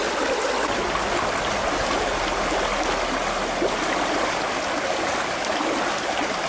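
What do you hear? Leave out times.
Shallow river rushing steadily over rocks.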